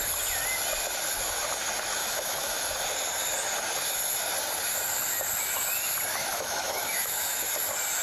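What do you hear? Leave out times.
Steady hiss of a pot of mushrooms and carrots cooking on a small gas burner mounted on a propane cylinder, the food sizzling in the pot.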